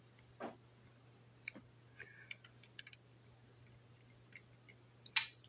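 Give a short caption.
Small plastic toy engine parts being handled and fitted together: scattered light clicks and clatters.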